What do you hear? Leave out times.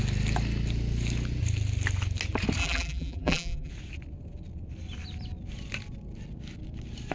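A rooster crowing.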